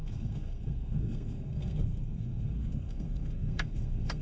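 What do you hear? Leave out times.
Car engine running steadily with low road rumble, heard from inside the car, with a few faint clicks.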